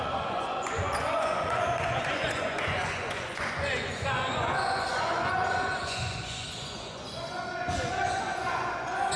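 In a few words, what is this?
basketball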